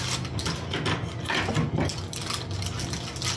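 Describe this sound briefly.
Rapid scratchy rustling and small clicks of hands and utensils working at a kitchen counter.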